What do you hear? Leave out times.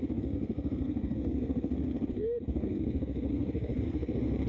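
Single-cylinder supermoto motorcycle engines idling at a standstill, with a steady, even pulse of firing strokes.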